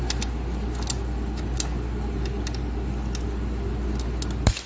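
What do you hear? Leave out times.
Light metallic clicks and taps of a magnetic pick-up tool probing inside an Austin-Healey gearbox casing, fishing for the small detent ball bearings, over a steady low shop hum.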